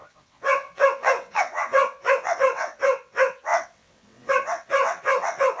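A dog barking in quick repeated barks, about three a second, in two runs broken by a short pause about four seconds in.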